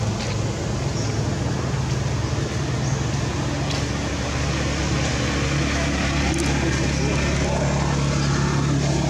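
A motor vehicle's engine running, a low steady hum that swells louder from about five and a half seconds in and eases off near the end.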